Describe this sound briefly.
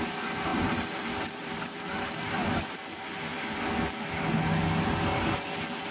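Motorboat engine running steadily at cruising speed, with the rush of water and wind along the moving hull and a few dull knocks now and then.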